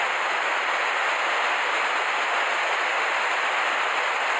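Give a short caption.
Steady rushing of a small waterfall cascading over rocks into a pool on a mountain stream.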